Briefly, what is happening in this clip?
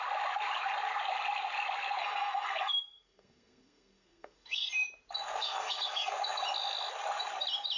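Built-in nature-sound tracks of a colour-changing sphere alarm clock, played through its small speaker.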